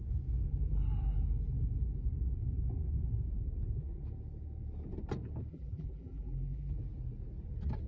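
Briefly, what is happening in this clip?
Car cabin sound while driving.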